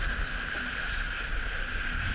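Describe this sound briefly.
Steady rush of water streaming past the hull of a sailing trimaran moving fast through chop, with wind rumbling on the microphone and now and then a small splash.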